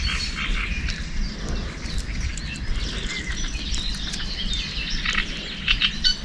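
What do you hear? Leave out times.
Outdoor chorus of small birds chirping and frogs calling.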